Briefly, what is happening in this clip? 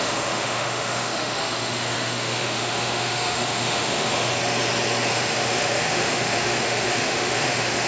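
Homemade wooden compressed-air engine running, with a steady rushing hiss of air through its hoses and cylinders and the whir of its wooden gears and spinning flywheel.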